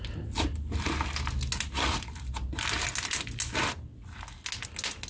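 Thick gray slime packed with foam beads and bingzu beads being pressed, folded and squished by hand, giving quick crackling pops in bursts that stop just before the end.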